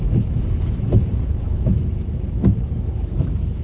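A car driving on a wet road: a steady low road and engine rumble, with soft thumps at a regular beat about every three-quarters of a second.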